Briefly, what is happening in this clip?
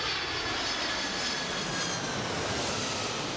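Boeing 767 tanker's twin turbofans at approach power passing low overhead.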